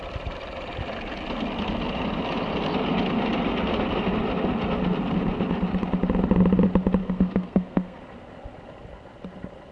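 G-gauge garden-railway train running through a wooden covered bridge: a rumble with a steady low hum that grows louder, with a quick run of clicks as it passes, then drops away sharply about seven and a half seconds in.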